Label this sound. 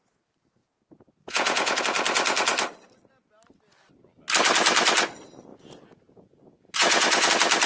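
machine gun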